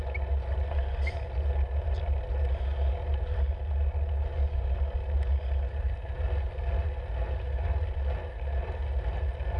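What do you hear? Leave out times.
Wind buffeting the microphone of a handlebar-mounted camera on a moving road bike: a loud, steady low rumble, with road noise from the tyres underneath.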